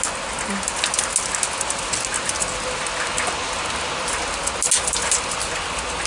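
Eurasian red squirrel gnawing a nut held in its paws: scattered sharp crunching clicks of the shell breaking, with a quick cluster of louder cracks about four and a half seconds in.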